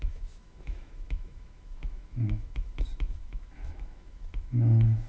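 Stylus tapping on a tablet's glass screen during handwriting: a scattering of light, irregular clicks. Soft murmured speech comes twice, about halfway through and near the end.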